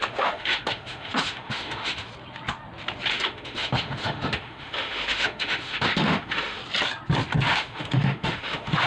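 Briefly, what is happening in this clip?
A hand tool scraping and knocking at the rough cement edge of a concrete sink counter, in irregular short strokes.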